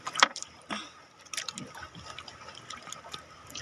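Water dripping and splashing lightly in small irregular drops, with one sharper splash about half a second in.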